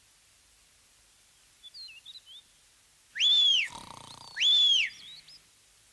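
Two loud whistles about a second apart, each a single tone that rises and then falls, blown to wake a sleeper. Between and just after them comes a low snore. Faint bird chirps sound about two seconds in.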